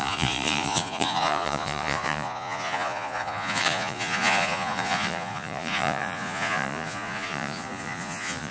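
Stunt kick scooter's hard wheels rolling over concrete sidewalk and asphalt, with sharp clacks and knocks. The loudest comes about three and a half seconds in, the deck hitting the ground after a bunny hop attempt. The rolling fades as the scooter moves away.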